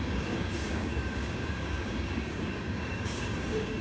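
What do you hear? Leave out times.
Freight train of tank cars rolling past through a level crossing: a continuous heavy rumble of steel wheels on rail, with scattered clacks as the wheels pass over joints and a thin steady high tone throughout.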